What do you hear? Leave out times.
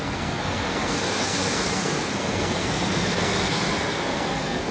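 Two coupled Class 150 Sprinter diesel multiple units pulling out of the station, their underfloor diesel engines running under power.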